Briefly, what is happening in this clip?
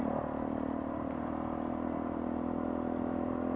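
Motorcycle engine running at a steady riding pace over a rough dirt track, with the bike rattling over the bumps.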